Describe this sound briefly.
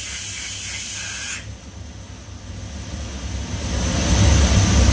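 Hwacheon G1 graphite machining center running, a steady low hum with air hiss on top.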